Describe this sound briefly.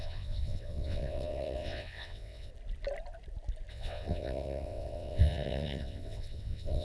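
Muffled sound of water heard through a camera held underwater: a low rumble with sloshing and gurgling.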